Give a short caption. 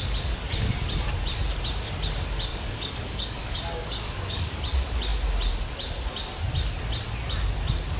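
Forest ambience.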